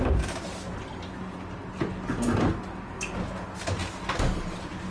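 A few short, separate knocks and clicks of things being handled and set down at a kitchen cupboard and counter, over a faint steady hum.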